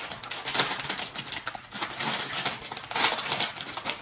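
A foil blind-bag toy packet being torn open and crinkled by hand: irregular crackling and tearing.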